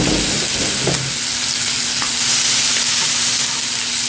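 Seafood and steak sizzling on the hot grill ring of an electric hot pot: a steady hiss that swells a little around the middle. A couple of brief soft knocks come near the start.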